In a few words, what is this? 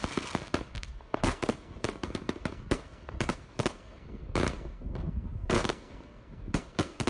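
fireworks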